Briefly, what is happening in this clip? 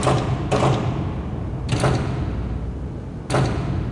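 Five sharp knocks, irregularly spaced, the first three close together, each with a short ringing tail.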